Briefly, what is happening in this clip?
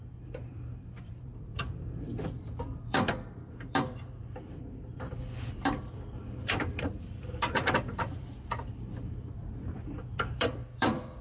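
Irregular metallic clicks and clinks of locking pliers gripping and twisting on a steel steering bell crank shaft, a few of them sharp and loud, as a bell crank corroded onto the shaft is worked at without coming free.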